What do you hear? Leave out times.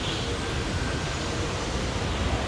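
Steady rumbling hum and hiss of an elevated Skytrain station platform and escalator hall.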